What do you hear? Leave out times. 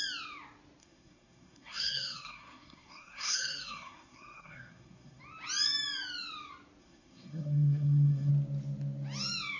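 Newborn kitten crying.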